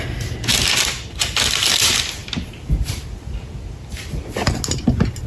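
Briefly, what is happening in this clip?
Hands rolling small balls of soft cookie dough and setting them down on parchment paper on a baking tray: a few brief, faint rustles and soft little taps.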